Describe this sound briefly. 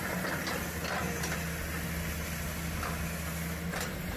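Hydraulic excavator's diesel engine running steadily, with occasional sharp clanks and knocks from the machine working.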